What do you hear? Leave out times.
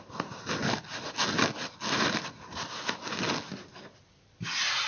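Kitchen sponge foam being plucked and torn from its scouring pad by fingers.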